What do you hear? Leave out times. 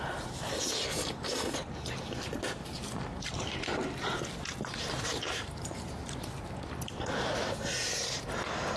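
Close-up eating sounds: biting and tearing meat from a spiced sheep's head and jawbone, with wet chewing and smacking in irregular bursts.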